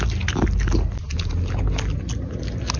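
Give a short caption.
A Jack Russell–Jindo mix dog chewing lamb up close, a quick irregular run of crunches and clicks.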